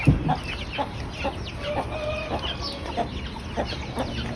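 Chickens clucking in a farmyard, with many short high chirps scattered through. A dull thump about a third of a second in.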